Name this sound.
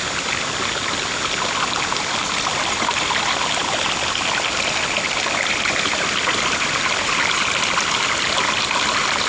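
running water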